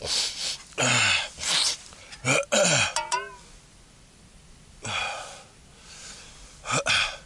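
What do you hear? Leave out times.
A person's short breathy vocal sounds, coughs and gasps, in about ten separate bursts with gaps between. Several drop in pitch as they end.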